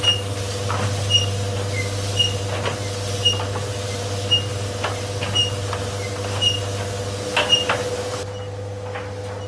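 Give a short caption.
Bosch Classixx Maxx 2200 W tumble dryer running: a steady motor hum with a constant whining tone as the drum turns.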